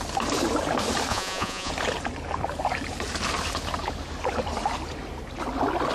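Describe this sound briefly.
Canoe paddles dipping and pulling through calm water, with splashes, drips off the blades and a few short sharp clicks along the way.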